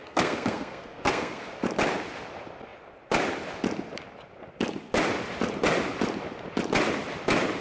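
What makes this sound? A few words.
firework cake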